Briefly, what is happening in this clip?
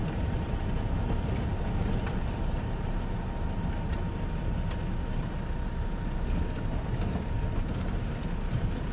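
Pickup truck running at low speed, heard from inside its cab: a steady low engine and road rumble, with a thin steady high tone over it.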